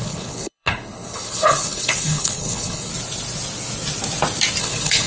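New York strip steaks sizzling on the grill grate over a lump charcoal and oak chunk fire, a steady hiss with scattered sharp crackles and pops. The sound cuts out completely for a moment under a second in.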